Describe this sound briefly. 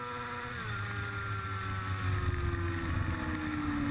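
Motorcycle engine heard from onboard at speed, its pitch slowly rising and falling with the throttle, broken by a few sharp drops and jumps in pitch.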